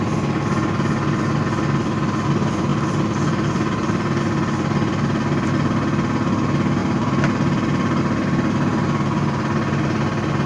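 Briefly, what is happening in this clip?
A motor runs with a steady drone, like a workshop compressor.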